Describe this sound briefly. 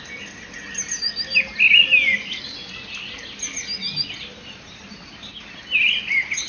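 Birdsong: several birds chirping and trilling in high notes.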